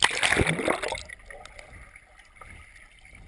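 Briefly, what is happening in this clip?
Swimmer splashing in a pool, heard through a microphone going under the water.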